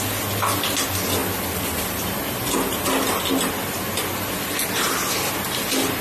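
Chinese cleaver slicing the rib bones away from a raw grass carp fillet on a wooden chopping board: faint, irregular clicks and scrapes of the blade against bone and board.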